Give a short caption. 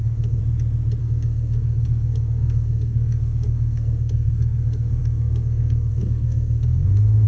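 BMW M5 E60's V10 with a G-Power bi-supercharger kit, heard from inside the cabin.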